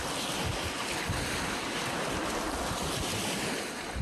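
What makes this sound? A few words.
ocean waves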